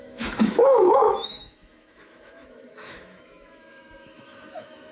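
A dog gives one loud cry with a wavering pitch, about a second long, starting about half a second in.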